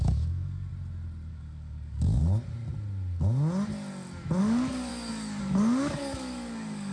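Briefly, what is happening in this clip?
Honda S2000 four-cylinder engine through a GReddy Supreme SP stainless dual-muffler cat-back exhaust.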